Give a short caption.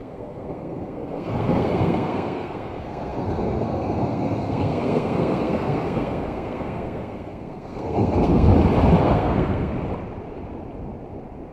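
Sea surf breaking on a sandy shore.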